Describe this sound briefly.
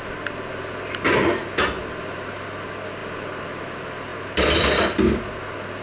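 Kitchenware clattering at a sink.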